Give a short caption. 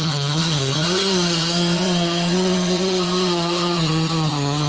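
Chainsaw running at high revs while cutting wood.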